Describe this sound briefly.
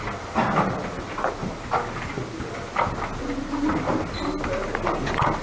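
Tournament-hall room sound.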